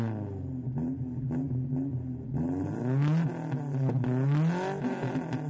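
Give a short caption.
Exhaust of a 1994 Holden Rodeo's Isuzu 4ZE1 2.6-litre four-cylinder petrol engine being revved.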